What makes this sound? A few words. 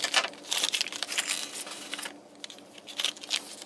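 plastic packet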